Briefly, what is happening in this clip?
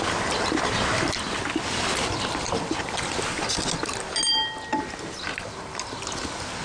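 People chewing boiled pig's feet (jokbal) with wet smacking, while chopsticks click against dishes.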